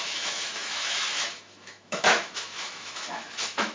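Baking paper rustling as it is handled over a baking tray, followed by a sharp knock about two seconds in and a lighter one near the end.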